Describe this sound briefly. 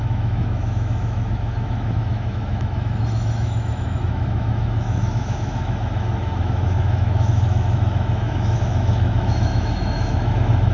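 2000 hp GE U20 diesel-electric locomotive hauling a passenger train under power, its engine making a steady low rumble that grows louder as it draws near and passes.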